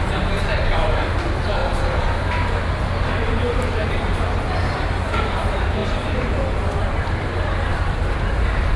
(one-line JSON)
{"title": "The Affiliated Senior High School of National Taiwan Normal University - Class time", "date": "2014-01-10 15:09:00", "description": "Class time, Binaural recordings, Zoom H4n+ Soundman OKM II", "latitude": "25.03", "longitude": "121.54", "altitude": "7", "timezone": "Asia/Taipei"}